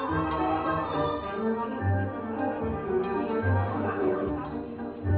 foyer, hotel piramida - tango, metal coat hangers